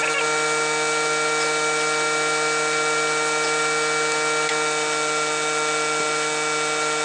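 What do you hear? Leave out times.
Steady electrical mains hum made of many fixed tones, unchanging throughout.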